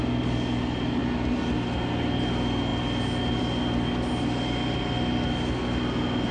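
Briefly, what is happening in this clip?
Mahindra eMax 20S sub-compact tractor's diesel engine running steadily at a constant speed, with a thin high whine over it.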